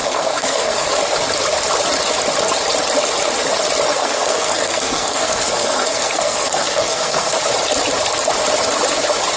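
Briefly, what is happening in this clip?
Small mountain stream trickling and babbling over rocks into a shallow pool, a steady sound with a few faint drips standing out.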